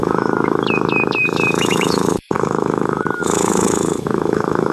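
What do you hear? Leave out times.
A cat purring steadily and loudly, swelling and easing with each breath.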